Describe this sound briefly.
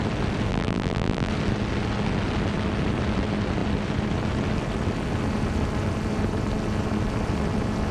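Xiro Xplorer G quadcopter's electric motors and propellers running steadily in flight: a constant hum over a rush of air noise, heard from the GoPro carried on the drone.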